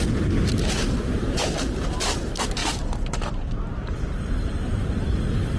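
Surf rushing steadily onto a pebble beach. About ten sharp crunches of pebbles under footsteps come in the first half, then only the surf.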